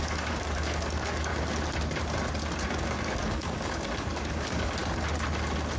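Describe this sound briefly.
Fishing boat engine running steadily.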